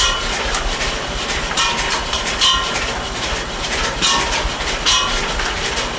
Moulin du Greux mode demploi visite guidée avec Bruno Verdière Never Record 07/2008
Moulin du Greux